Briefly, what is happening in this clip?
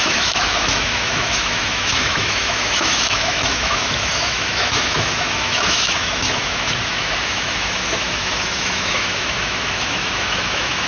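CX-DTJ automatic bottle labeling machine running, a steady motor and conveyor hum.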